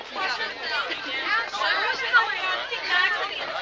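Overlapping chatter of several young women's voices, with no clear words.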